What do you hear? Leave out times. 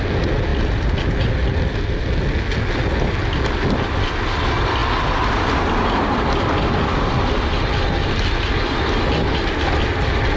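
Riding noise picked up by a bike-mounted GoPro: a steady wind rumble on the microphone, with tyre noise and the bike rattling and clicking over the road surface.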